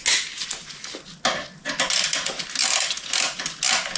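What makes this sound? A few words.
ratchet wrench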